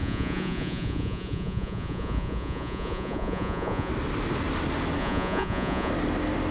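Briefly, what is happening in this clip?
Motorcycle riding on a road: the engine runs under steady wind and road noise as the bike pulls away from a crawl and picks up speed.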